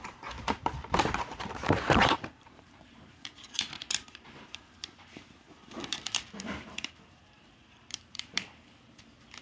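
Hands handling a plastic game controller and a thin plastic packaging tray: a dense run of plastic clicks and rustling about one and a half seconds in, then short scattered groups of clicks.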